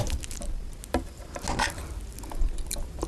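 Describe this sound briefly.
Close-miked eating sounds: a metal fork clinking and scraping on a plate as fried eggs are cut, in scattered sharp ticks, with chewing of the egg and Maggi noodles between them.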